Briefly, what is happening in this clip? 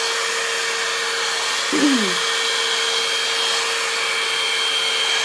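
Head Kandy Commitment Issues hot-air blow dry brush running steadily as it dries a section of hair: a constant rush of air with a steady motor hum.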